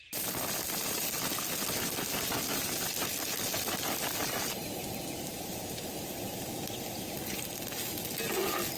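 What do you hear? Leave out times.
Songbirds chirping and singing.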